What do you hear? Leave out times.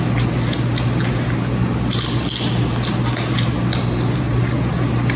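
A boy eating lemon-seasoned potato chips: crisp crunches as he bites and chews, coming at irregular intervals.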